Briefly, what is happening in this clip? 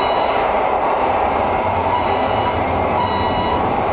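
Cabin noise of an MTR Kinki Sharyo–Kawasaki train running through a tunnel: a loud, steady rumble of wheels on rail and traction equipment.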